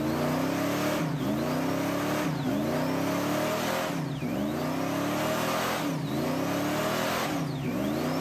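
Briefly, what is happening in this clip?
Pickup truck engine revving in a smoky burnout.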